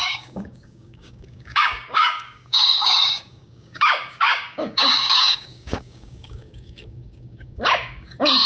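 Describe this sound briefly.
Ten-week-old Shetland Sheepdog puppy barking at a toy: short high-pitched yaps in clusters of two or three.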